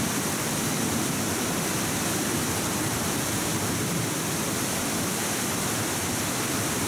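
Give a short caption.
River rapids rushing over limestone rock: a loud, steady churning of whitewater.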